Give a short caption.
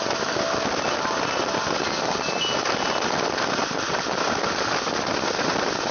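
Wind rushing and crackling over the microphone of a camera on a moving motorcycle at road speed, with road noise underneath.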